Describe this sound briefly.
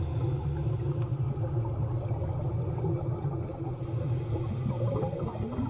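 Muffled underwater sound from a submerged microphone: a steady low rumble.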